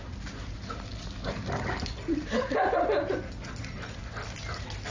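Dogs at rough play: a short burst of whines and yips about halfway through, with little else heard around it.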